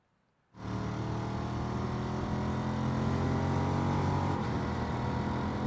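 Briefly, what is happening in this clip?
Motorcycle engine running steadily under way.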